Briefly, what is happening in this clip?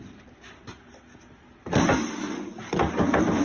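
Sheet steel being worked in a bench-mounted hand sheet-metal tool: a sharp metal knock.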